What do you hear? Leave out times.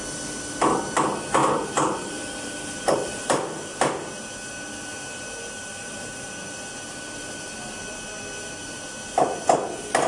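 Hammer tapping a workpiece held in a machine vise on a CNC mill table.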